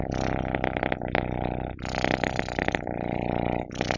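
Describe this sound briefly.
A cat's wet mouth clicks as it licks its lips after eating raw beef.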